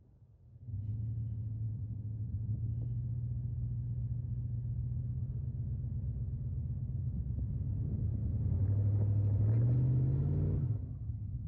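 Ford F-150's 5.4-litre Triton V8 revving under load from about half a second in as the truck tries to reverse out of deep sand onto traction boards. Near the end the revs rise and the rear tire spins, spraying sand, before the engine drops back.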